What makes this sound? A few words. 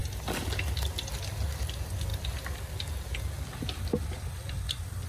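water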